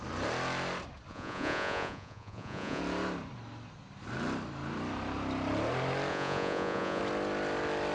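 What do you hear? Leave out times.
Formula Offroad buggy engine revving hard in repeated bursts on a steep hill climb, its pitch rising and falling several times.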